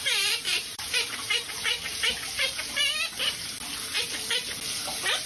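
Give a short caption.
Monk parakeet chattering in a string of short, rapid squawks and chirps over the steady hiss of a running shower.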